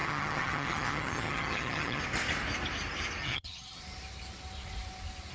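Outdoor ambience: a steady rushing noise that eases off gradually, then, after an abrupt cut about three and a half seconds in, a quieter background with a faint steady hum.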